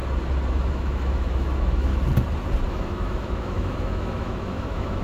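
Road noise heard inside a moving car: a steady low rumble of tyres and engine at cruising speed.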